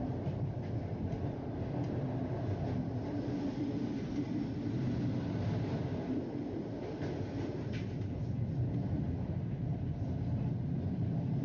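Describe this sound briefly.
Regional passenger train running along the track, heard from inside the carriage: a steady rumble of wheels on rails.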